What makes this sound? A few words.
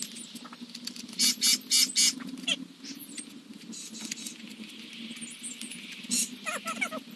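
knife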